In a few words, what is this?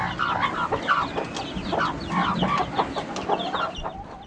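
chicken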